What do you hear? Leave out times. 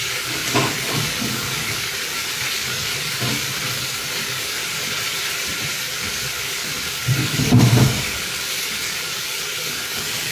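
Steady sizzling hiss of food frying in a steel pot on a lit gas burner. Scattered faint knocks are heard over it.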